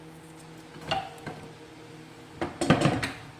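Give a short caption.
Kitchen handling sounds: scattered knocks and clatters as a round wooden cutting board and other things are moved on the counter.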